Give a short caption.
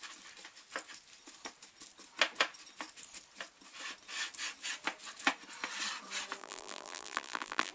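Silicone spatula stirring sticky flaked coconut and condensed milk in a porcelain bowl: irregular clicks and taps as the spatula knocks and scrapes the bowl, over soft mixing noise.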